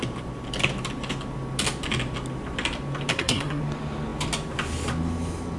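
Typing on a computer keyboard: quick, irregular keystroke clicks in short runs.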